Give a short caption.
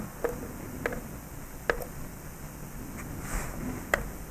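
Sharp little clicks of small parts of a vape tank being handled and worked by hand.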